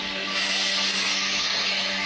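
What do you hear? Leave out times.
Handheld angle grinder running at speed with a white buffing wheel, polishing a stainless steel spoon lure with buffing compound as the final finishing stage.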